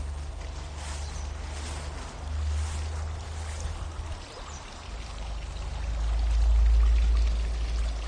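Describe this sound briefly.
A small garden fountain trickling steadily.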